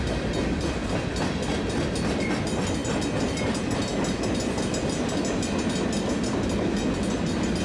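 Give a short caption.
Freight train cars rolling steadily past a grade crossing: a continuous rumble of steel wheels on the rails.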